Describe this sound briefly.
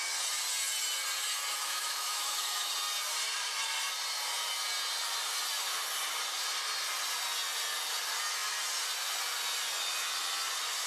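A jointer runs with a steady hum and cuts a board in two passes.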